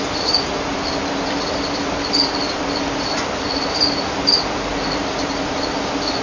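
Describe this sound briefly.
Irregular short, high chirps, like an insect such as a cricket, over a steady low hum.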